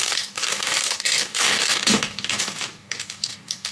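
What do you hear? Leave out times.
Kitchen prep sounds: bouts of crinkling and clattering, liquid poured from a plastic pouch into a rice cooker's inner pot.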